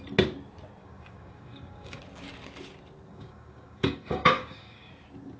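Objects handled on a tabletop: a sharp knock about half a second in, a short rustle like a paper wrapper a couple of seconds later, and two louder knocks close together near the end.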